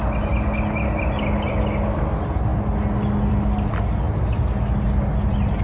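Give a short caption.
Birds chirping over a steady low rumble.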